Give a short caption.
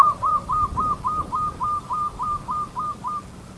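Zebra dove (perkutut) cooing loudly: phrases of rapid staccato, trilling coos, repeated in groups with short pauses, a few ending in a long fading roll.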